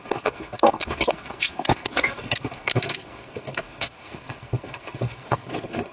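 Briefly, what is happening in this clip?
Irregular metallic clicks and clinks of steel locking pliers against the rusty iron parts of a Millers Falls No. 118 breast drill as they grip and work at a part during disassembly.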